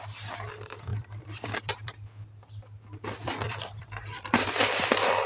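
Hands handling an inflated twisted latex modelling balloon. The latex rustles and rubs with a few light clicks, growing louder over the last two seconds.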